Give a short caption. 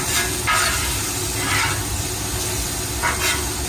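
Thin-sliced ribeye steak with peppers and onions sizzling on a Camp Chef gas griddle.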